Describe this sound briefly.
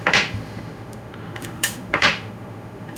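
AAA batteries being pried out of a salt and pepper mill's battery compartment and set down on a tabletop: a series of about ten sharp clicks and clacks at irregular intervals.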